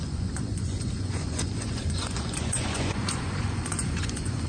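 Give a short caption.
Stones popping and cracking as they heat inside an improvised pot-and-bowl oven on a camping gas stove: irregular sharp pops, sometimes two or three close together, over a steady low rumble. The popping is the sign that the oven is hot enough to bake.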